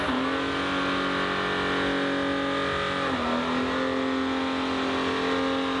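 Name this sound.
car engine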